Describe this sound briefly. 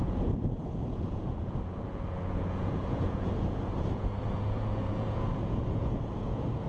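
Motorcycle riding along a road, heard through a helmet-mounted camera's microphone: steady wind buffeting with the bike's engine running underneath.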